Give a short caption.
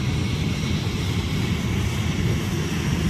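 Airliner jet engines at takeoff thrust, a steady rumble with a whine that falls slowly in pitch as the Airbus A320 rolls down the runway.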